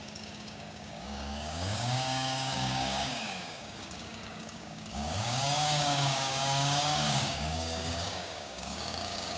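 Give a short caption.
Gas chainsaw revving and cutting into the trunk of a large tree, its engine pitch rising and falling as the chain loads up in the cut.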